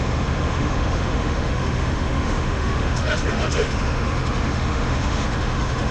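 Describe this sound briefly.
Semi truck cab interior noise at highway speed: a steady low drone of the diesel engine and road, with a few short bits of voice.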